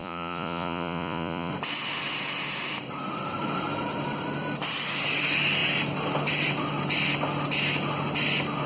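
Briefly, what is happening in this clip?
Compressed air hissing from a Siemens SIPART PS2 pneumatic positioner and control valve actuator during auto-calibration (Run 4): a few longer hisses.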